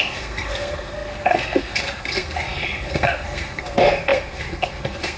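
A spoon scraping and clinking as food is scraped from a small container into a stainless steel pot, with one sharp knock about four seconds in.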